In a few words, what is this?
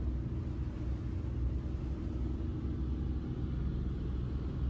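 boat engine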